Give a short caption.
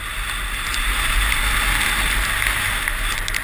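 Mountain bike ridden fast down a dirt trail, heard from a helmet-mounted GoPro: rushing wind over the camera and tyres rolling on loose dirt, with sharp knocks from bumps.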